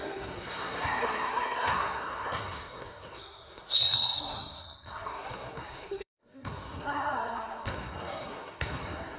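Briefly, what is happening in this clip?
Basketballs bouncing on a gym floor with sneaker steps and the voices of players and onlookers in an indoor gym hall.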